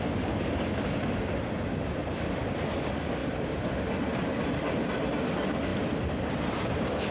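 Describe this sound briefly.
Freight cars of a CN freight train rolling past: a loud, steady rumble of steel wheels on rail.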